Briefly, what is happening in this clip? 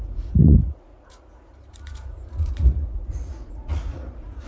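Pencil strokes scratching on drawing paper in short, quick sketching lines, with soft low thumps from the hand on the paper and desk.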